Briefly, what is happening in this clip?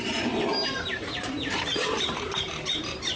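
Birds chirping repeatedly in short, falling calls, over a metal ladle scraping and knocking against a large pot of rice as it is stirred.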